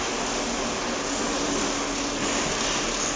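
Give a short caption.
Moscow Metro train running, heard from inside the passenger car: a loud, steady rumble of wheels and running gear.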